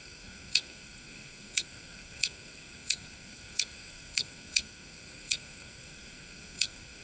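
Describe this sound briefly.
Computer mouse clicking.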